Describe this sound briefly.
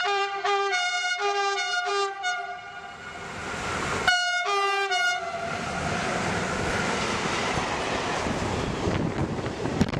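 Freight train's horn sounding a series of short blasts as the train approaches.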